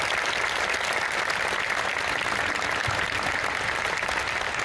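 Crowd applauding, a steady mass of clapping.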